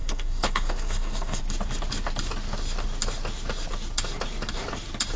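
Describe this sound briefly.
Hand screwdriver turning screws into the hard plastic chassis and servo mount of a Tamiya MF-01X RC car kit, with the plastic parts handled and knocked together: many small irregular clicks and ticks.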